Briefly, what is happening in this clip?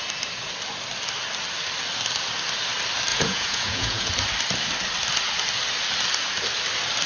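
N scale Atlas ALP-45DP model locomotive and multilevel coaches running past on the track.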